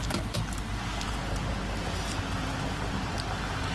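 Two sharp clicks in quick succession, about a third and half a second in, then a steady low hum inside a car cabin.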